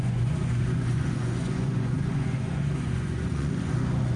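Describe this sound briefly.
Stand-on ride mower's engine running steadily as it mows, a constant drone with small rises and falls in level.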